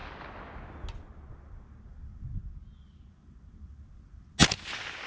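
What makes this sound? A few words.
rifle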